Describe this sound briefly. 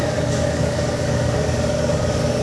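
Bobcat S300 skid-steer loader's diesel engine running steadily while it clears snow, a low rumble with a constant mid-pitched tone over it.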